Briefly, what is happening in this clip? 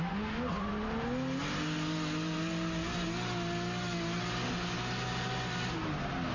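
Nissan S14 drift car's 2JZ straight-six heard from inside the cabin, revving up and dropping back again and again through gear changes and throttle lifts. Stretches of tyre squeal come in as the car slides sideways.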